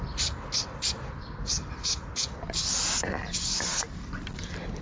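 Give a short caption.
Aerosol spray paint can spraying onto a wall in hissing bursts.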